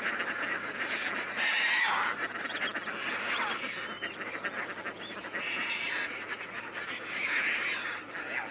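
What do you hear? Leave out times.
Caspian terns calling in a nesting colony: many harsh, rasping calls overlap in a steady din.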